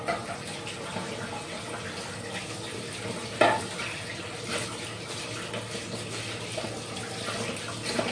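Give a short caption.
Kitchen sink sounds: water running with dishes and cutlery clattering now and then.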